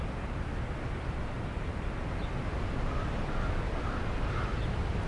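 A steady low rumble of wind and the distant roar of the waterfall down in the gorge, with a few faint high chirps about halfway through.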